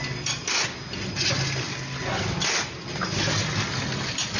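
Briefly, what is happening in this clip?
Automatic vertical popcorn packing machine running.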